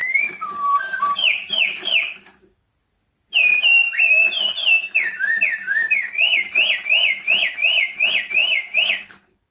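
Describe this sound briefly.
Sound-activated electric toy bird playing recorded birdsong through its small speaker.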